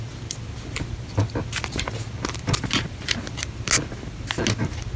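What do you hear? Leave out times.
Hard plastic toy stadium parts being handled.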